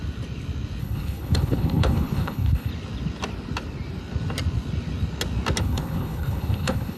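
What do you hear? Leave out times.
Screwdriver turning and tapping the screws of a front license plate and frame.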